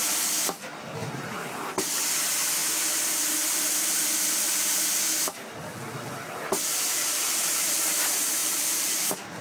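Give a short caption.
Truck-mounted hot-water extraction carpet-cleaning wand working a carpet: vacuum suction rushing through the wand.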